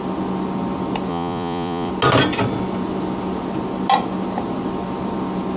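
Two sharp clinks about two seconds apart, the first louder with a brief rattle after it: a plastic measuring cup knocking against the neck of a glass flask while water is poured into it.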